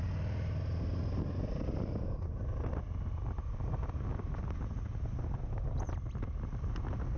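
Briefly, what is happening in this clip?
Honda Transalp 700's V-twin engine running as the motorcycle rides along the road, heard from on the bike.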